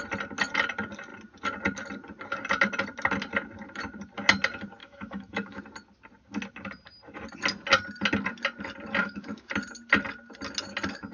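A steel nut spun off a long threaded bolt by hand, with irregular metallic clicking and clinking as the thread, washer and large socket of a homemade bush puller rattle against each other.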